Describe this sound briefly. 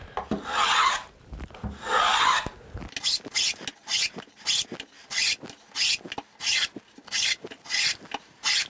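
A Stanley No. 55 combination plane cutting an ogee profile along a board's edge, its iron shaving the wood in repeated passes. A few longer strokes come first.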